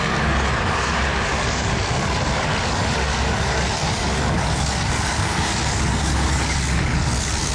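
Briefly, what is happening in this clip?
Airliner jet engines at high power: a Boeing 787 roaring through its takeoff rotation.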